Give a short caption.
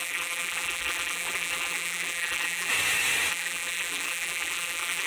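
Hand-held hair dryer blowing steadily on wet hair: a constant airy hiss with a thin high whine in it.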